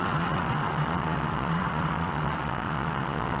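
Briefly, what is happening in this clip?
Steady outdoor traffic noise with a constant low hum, even throughout.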